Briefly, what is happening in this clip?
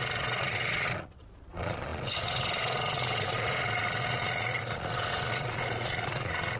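Scroll saw running with a number 5 blade, cutting a thin wooden workpiece: a steady motor hum under a constant cutting noise.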